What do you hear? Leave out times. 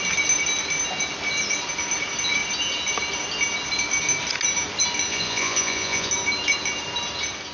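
Chimes ringing: many bell-like tones held and overlapping.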